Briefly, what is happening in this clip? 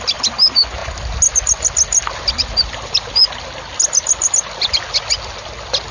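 Kolibri ninja sunbird singing.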